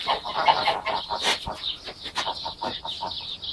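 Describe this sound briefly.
Small birds chirping continuously.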